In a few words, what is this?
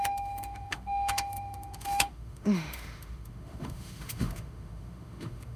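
car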